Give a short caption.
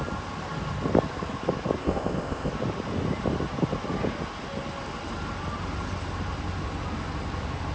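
Diesel engine of an Orion V transit bus running with a steady low drone as the bus creeps forward.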